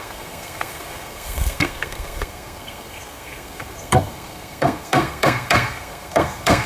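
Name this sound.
hammer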